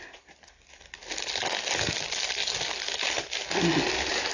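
Paper leaflet and packaging crinkling and rustling as hands pull and fold at it, working to get a pack of self-adhesive rhinestone sheets open. The crinkling grows loud and dense about one and a half seconds in and keeps on.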